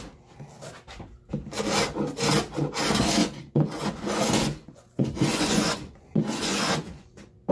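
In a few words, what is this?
hand plane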